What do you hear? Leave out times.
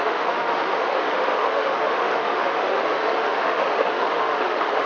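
Small waterfall pouring steadily over rock into a pool: an even, unbroken rush of falling water.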